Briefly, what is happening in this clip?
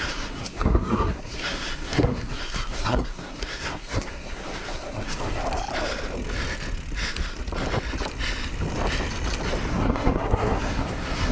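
Mountain bike riding fast down a dirt trail: a steady rush of wind on the microphone over tyre noise, with frequent short clatters and knocks from the bike over the ground.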